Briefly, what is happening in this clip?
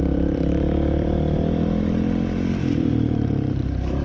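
Off-road riding machine's engine running under load, its pitch rising and falling with the throttle.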